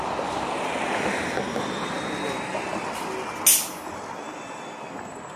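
Street traffic going by, with a city bus among it, as a steady rush of noise that eases toward the end. A brief sharp hiss cuts through about three and a half seconds in.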